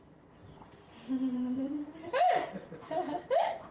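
A woman's short hum, then two brief laughs that rise in pitch, about a second apart.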